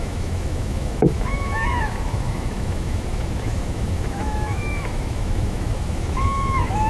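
Bird calls: short, arched whistled notes, singly and in pairs, at changing pitches. About one and a half seconds in there is one loud, sharp knock, the loudest sound here, which may be the woodpecker striking the wood or the camera mount close to the microphone.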